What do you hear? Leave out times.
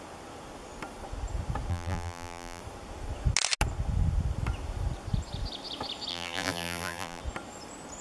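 Woodland ambience with low wind rumble on the microphone and small songbirds singing.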